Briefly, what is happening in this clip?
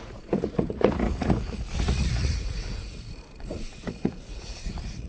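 Spinning reel being wound in against a hooked fish, its handle turning with a low mechanical rumble, with a few light knocks along the way.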